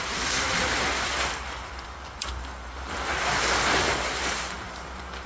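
Sea waves washing in, swelling twice, with a single sharp click a little before the middle.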